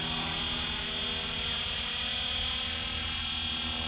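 Flywing FW450L V3 electric RC helicopter in flight: a steady high-pitched motor and rotor whine over a low hum, holding an even pitch throughout.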